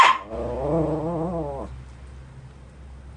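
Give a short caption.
Small dog begging for food.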